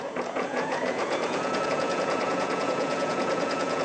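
Brother Luminaire embroidery machine stitching out a straight-stitch quilting pattern in the hoop. Its motor whine rises over the first second or two as it comes up to speed, then holds steady over rapid, even needle strokes.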